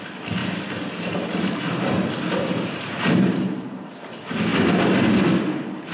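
Amplified rustling and crumpling of a white sheet of material handled close to a microphone, a rough noise that swells and fades in surges, loudest about three seconds in and again around four and a half seconds in.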